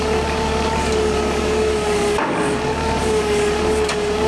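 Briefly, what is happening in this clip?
Clark forklift engine running steadily, with a high whine over a low hum that sags in pitch a few times.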